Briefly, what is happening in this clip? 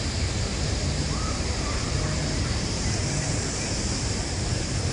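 Waterfall pouring over rocks into a pond.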